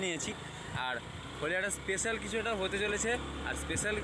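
A man talking excitedly in Bengali, close to the microphone, over a steady low vehicle rumble that grows stronger about a second in.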